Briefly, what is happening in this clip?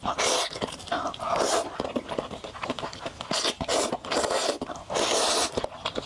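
Close-miked eating of spicy instant noodles in chili broth: loud wet slurps and chewing in repeated noisy bursts, with sharp mouth clicks and smacks between them.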